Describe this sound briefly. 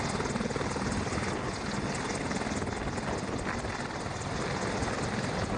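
AH-64 Apache attack helicopter lifting off and hovering low, its rotors beating in a rapid steady chop over the engine noise.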